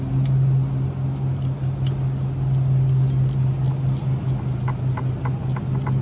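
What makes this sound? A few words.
screws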